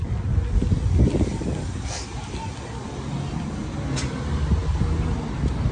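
Wind buffeting a phone's microphone outdoors: an uneven low rumble that swells and fades, with faint street noise behind it.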